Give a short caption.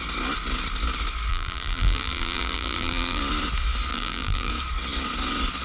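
Dirt bike engine running and revving up and down as the bike is ridden, with a steady low wind rumble on the helmet camera's microphone.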